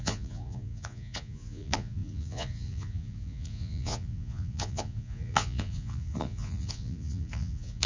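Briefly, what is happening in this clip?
White glue-and-borax slime being stretched and squeezed by hand: faint, irregular sticky clicks and pops, over a low steady hum.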